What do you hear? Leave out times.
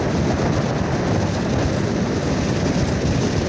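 Steady wind and road noise from a vehicle moving at highway speed, with wind rushing over the microphone.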